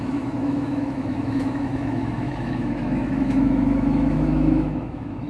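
Motor vehicle engine noise from the street, a steady low hum that grows louder about three and a half seconds in and drops off sharply a little before the end.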